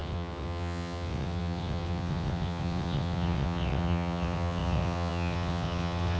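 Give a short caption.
Low hum of a hi-rail truck approaching along the track, growing slowly louder, with birds chirping in short repeated notes over it.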